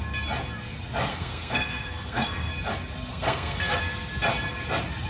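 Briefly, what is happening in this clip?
Narrow-gauge Baldwin 2-8-2 steam locomotive 192 pulling away with its passenger train: a regular run of exhaust chuffs with hissing steam, getting louder for a while as it passes close by.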